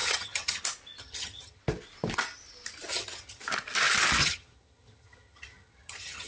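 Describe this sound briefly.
Paper food wrappers and banana leaves rustling and crinkling in irregular bursts as fried chicken and fries are handled and set down, with a few light knocks on the table.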